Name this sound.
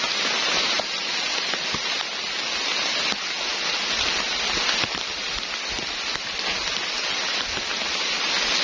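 rain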